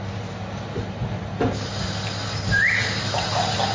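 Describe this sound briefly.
Kitchen tap running into a sink.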